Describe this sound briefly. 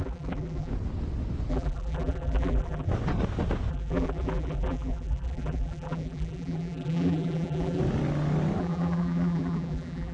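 Motorcycle riding up a mountain road, heard through heavy wind rush on a helmet-mounted microphone, with the engine note underneath.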